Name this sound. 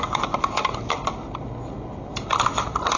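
toy train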